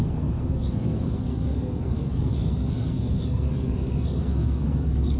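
Outdoor background ambience: a steady low rumble with faint, scattered short high bird chirps.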